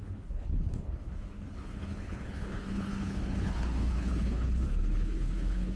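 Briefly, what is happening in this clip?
A motor vehicle drives past.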